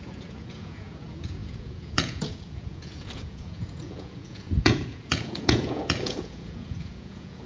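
Paintball markers firing: sharp single pops, one at the start, another about two seconds in, then a quick run of four shots about five to six seconds in.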